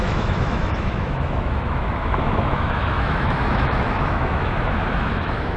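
Steady road traffic noise: the rushing of a vehicle driving past on the road.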